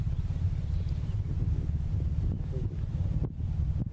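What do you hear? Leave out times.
Wind buffeting the microphone outdoors: a loud, steady, fluttering low rumble.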